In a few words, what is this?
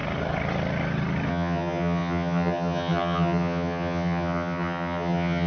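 aircraft engine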